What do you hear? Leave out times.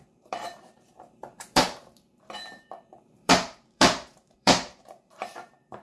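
Chef's knife knocking on a plastic cutting board while garlic cloves are crushed and cut.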